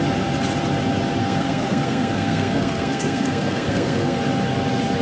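Steady hum and hiss of a small room, with a faint steady tone and a few faint light ticks.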